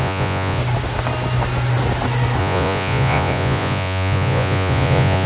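A speedboat's engine running steadily while under way, a low steady hum, with wind buffeting the microphone.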